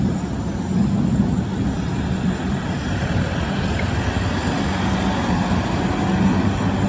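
Distant thunder rolling in a long, low rumble that swells and eases.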